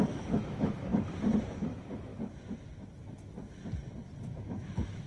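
Steam locomotive working a train, its exhaust chuffing about three beats a second with a hiss over it, growing fainter about halfway through.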